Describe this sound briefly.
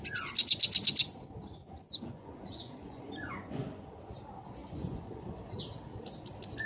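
Caged scaly-breasted munia singing: four loud bursts of rapid clicking notes.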